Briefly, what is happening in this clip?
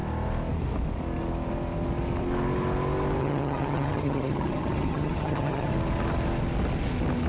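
C5 Corvette Z06's LS6 V8 running hard, heard from inside the cabin, its pitch climbing steadily as the car accelerates from about 50 to 120 mph.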